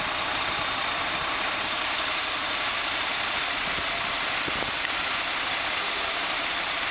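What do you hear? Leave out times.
Truck-mounted mobile crane's engine running steadily while the crane holds a suspended load.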